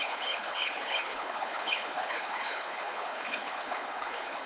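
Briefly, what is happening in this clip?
Stream water flowing steadily with a constant rushing trickle.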